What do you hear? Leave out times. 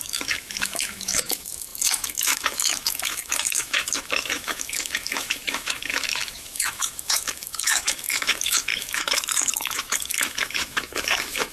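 Close-miked chewing of raw yellowtail sashimi.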